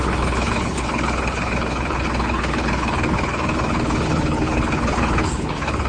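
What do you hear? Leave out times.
Farmtrac tractor's diesel engine running steadily, heard from the driver's seat.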